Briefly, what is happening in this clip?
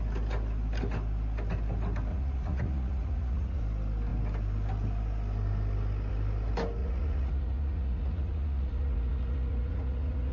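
A diesel engine of heavy machinery running steadily at idle.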